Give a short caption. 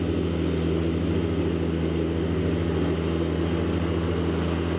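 A John Deere 455 garden tractor's three-cylinder diesel engine runs steadily at a constant throttle while the tractor mows with its 60-inch deck.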